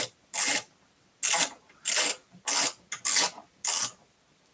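A small hand ratchet wrench tightening the e-bike's handlebar stem bolts. The pawl gives a quick run of clicks on each back-swing, about eight strokes roughly half a second apart.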